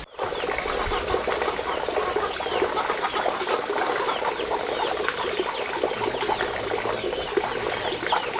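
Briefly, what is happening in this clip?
Farmyard poultry chirping and cheeping over a dense crackling noise.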